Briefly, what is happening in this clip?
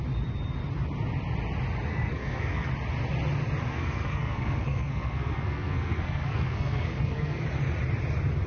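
Steady city road traffic noise: cars running along the street with a constant low rumble.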